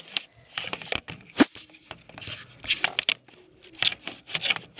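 Handling noise: a sweatshirt rubbing and brushing against the camera's microphone, with irregular scrapes and knocks, the loudest about one and a half seconds in.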